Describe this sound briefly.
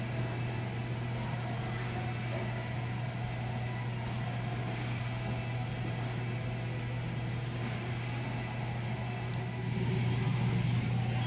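Inline hockey rink sound: a loud steady low hum throughout.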